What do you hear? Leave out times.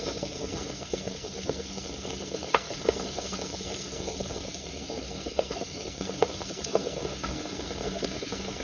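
Food frying in melted spread in a nonstick frying pan on a wood stove top.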